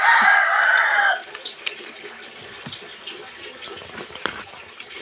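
A rooster crows once, loud, for about a second and a half at the start. After it come light clicks and crackles of crab shell being picked apart by hand.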